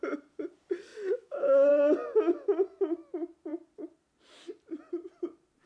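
A man sobbing: a long wailing cry about one and a half seconds in, then short, jerky sobs that trail off and stop near the end.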